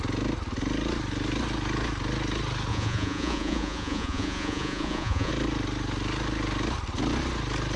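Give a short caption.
KTM enduro dirt bike engine running at low to middling revs, the throttle rising and falling as the bike climbs a rough, rocky trail. Occasional knocks and clatter come from the bike going over rocks.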